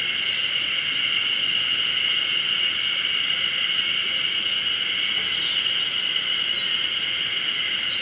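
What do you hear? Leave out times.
Steady insect chorus in summer forest: an unbroken high-pitched drone that holds one pitch, with a fainter tone just below it.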